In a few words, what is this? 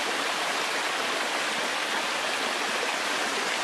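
stream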